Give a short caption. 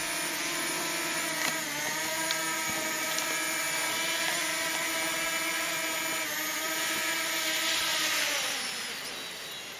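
Small camera drone hovering and descending to land, its propellers giving a steady multi-toned whine that dips briefly in pitch a few times as it is steered.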